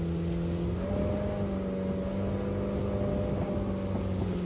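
Motorboat engine running under load while towing an inflatable tube, with a steady hum that climbs in pitch about half a second in as the boat speeds up, then drops off near the end as it eases back.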